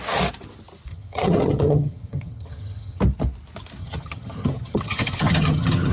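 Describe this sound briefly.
A sawn-out section of fiberglass-covered wooden boat floor being handled and lifted out, with a series of knocks and scrapes of wood and fiberglass.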